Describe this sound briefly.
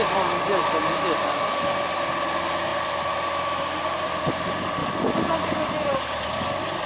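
Off-road jeep's engine pulling under load up a steep dirt climb.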